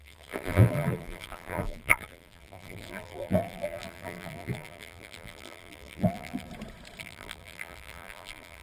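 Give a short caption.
Water gurgling and bubbling, heard with the microphone underwater, with sharp knocks now and then.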